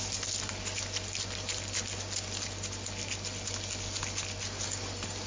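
Hands patting and pressing raw minced beef into a burger patty: a run of soft, irregular pats, several a second.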